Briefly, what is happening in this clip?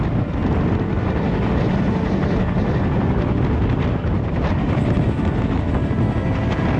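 Diesel passenger train running at speed along the track, a loud steady rumble of wheels on rails, heard from an open window of a moving carriage.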